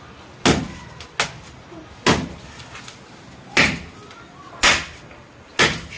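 Machete chopping into a coconut's fibrous husk to strip it: about seven sharp chops, roughly one a second, with a lighter one early on.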